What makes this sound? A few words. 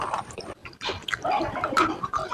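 slate chewing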